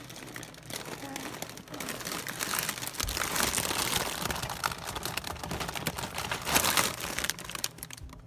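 Plastic bags and crisp packets crinkling and rustling as hands rummage through them, a continuous crackle of small clicks that dies down near the end.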